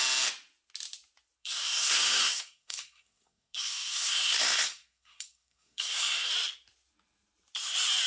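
Parkside Performance PBSPA 12 A1 12 V brushless cordless drill running free in five short bursts of about a second each. Its whine rises and falls in pitch as the variable-speed trigger is squeezed and eased, with small clicks in some of the gaps.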